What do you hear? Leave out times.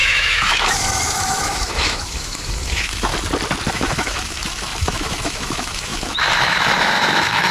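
Cordless drill boring through a tin can, the motor running steadily as the bit grinds the metal.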